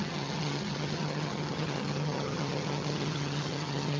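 Honda Forza 300 scooter's single-cylinder engine running at a steady cruise, a constant low drone under a steady hiss of wind and tyres on the wet road in the rain.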